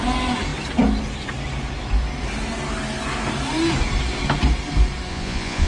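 5-ton electric forklift truck at work, heard from its cab: a steady low motor hum with faint whining tones that slide in pitch. A sharp knock comes about a second in, and a few smaller clunks follow near the end.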